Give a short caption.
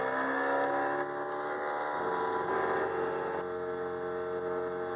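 Single Chinese-made 40 hp outboard motor opened to full throttle.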